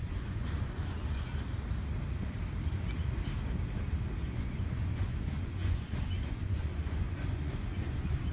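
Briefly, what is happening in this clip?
Double-stack container well cars of a BNSF freight train rolling past: a steady, loud rumble of steel wheels on rail.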